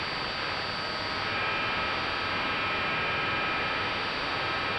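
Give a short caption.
Radio-controlled scale Westland Lynx model helicopter in flight: a steady rotor and drive drone.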